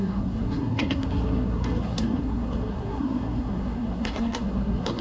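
Typing on a computer keyboard: a few separate keystrokes in the first half, then a quick run of keys near the end, over a steady low hum.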